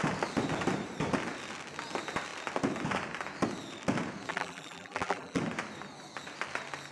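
Fireworks bursting overhead: a dense, irregular run of bangs and crackles, thinning a little toward the end.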